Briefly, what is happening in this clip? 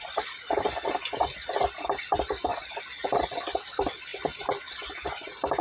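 Footsteps crunching and scuffing on a steep dirt and leaf-litter bush track: irregular, uneven steps with some louder scrapes.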